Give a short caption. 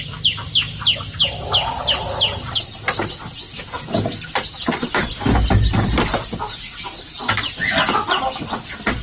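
Chickens clucking.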